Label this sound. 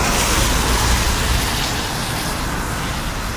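car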